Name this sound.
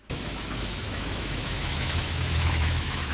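vehicle engine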